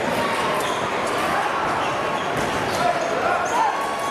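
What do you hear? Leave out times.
Fencing shoes squeaking on the piste in a few short squeals, with scattered light clicks, over the steady murmur of voices in a large hall.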